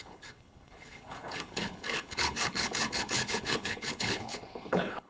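Sandpaper rubbed by hand back and forth in a tight inside corner of a CNC-carved wooden plaque. The quick scraping strokes, about four a second, start about one and a half seconds in and stop with a short knock near the end.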